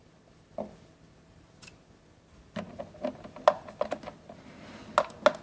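Metal door-handle fittings clicking and knocking against a door as a rose ring is pressed over the handle spindle hole. One click about half a second in, a quick run of clicks from about three seconds, and two sharp clicks near the end.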